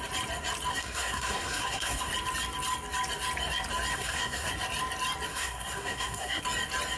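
Wire whisk stirring thin, milky sausage gravy in a nonstick skillet: a steady, continuous swishing through the liquid with light scraping against the pan. The constant stirring keeps the flour-thickened milk from scorching while it heats up and thickens.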